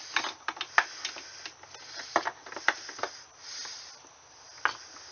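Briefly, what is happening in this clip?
Metal gears and shaft of a Peerless transaxle being turned and meshed by hand in the oily open case, giving irregular light clicks and clinks.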